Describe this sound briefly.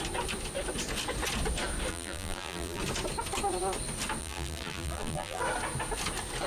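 Chickens clucking softly in low calls, with scattered sharp clicks.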